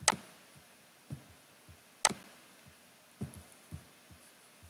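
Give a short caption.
Computer mouse clicking: three sharp clicks.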